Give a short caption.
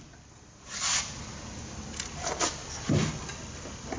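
Wooden beehive frames and foundation sheets being handled and set into a wooden hive box: irregular knocks and clacks of wood on wood.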